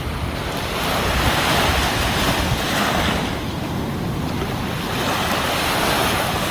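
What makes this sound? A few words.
sea waves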